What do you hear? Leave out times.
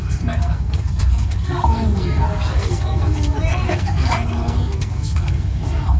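Steady low rumble of a passenger train carriage moving slowly out of a station, heard from inside the carriage, with indistinct voices of nearby passengers now and then.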